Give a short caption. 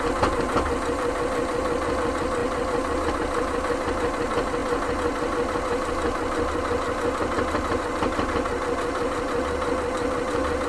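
Electric sewing machine stitching through layered fabric.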